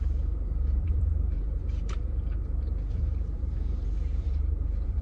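Steady low rumble inside a car cabin, typical of the car's engine idling, with one sharp click about two seconds in.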